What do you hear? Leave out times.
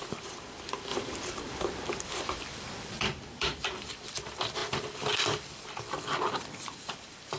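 Irregular clicks, taps and rustling from handling a leather helmet liner inside a steel M16 Stahlhelm shell, its metal liner fittings knocking against the shell.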